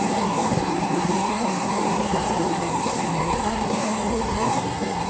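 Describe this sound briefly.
Airbrush hissing as it sprays silver paint onto a small model part, over a steady machine drone.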